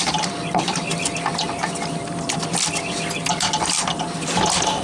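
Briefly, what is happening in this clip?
Ratchet wrench with a 14 mm socket clicking in quick, irregular runs as the bolts holding the pressure washer pump and engine to the mount are cracked loose, with light metal clinks, over a faint steady hum.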